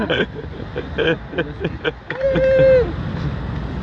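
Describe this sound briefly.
A young man's loud, drawn-out yell, wavering and falling in pitch.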